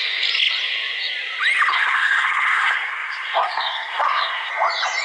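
Wetland animal chorus: chirping calls and rapid trills over a steady high hum, with a few short, lower calls near the end.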